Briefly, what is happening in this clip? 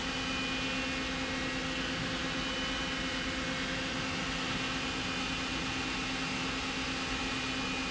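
Miyano LM-11 four-spindle CNC lathe running: a steady machine hum with a strong low tone and fainter, higher steady whines.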